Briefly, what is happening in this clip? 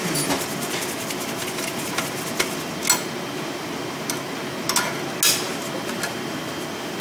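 Scattered small clicks and taps from screws and metal parts being worked with a screwdriver inside a colour copier.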